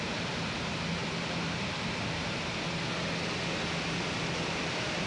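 Floodwater pouring out under a raised dam spillway shutter and crashing down the spillway, a loud, steady rushing noise with a steady low hum underneath.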